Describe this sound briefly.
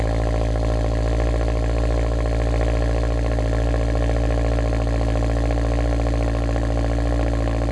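2023 Subaru BRZ's 2.4-litre flat-four on its stock header, cold started: the starter cranks briefly, the engine catches with a short flare and settles into a loud, steady fast idle through the single exhaust tip.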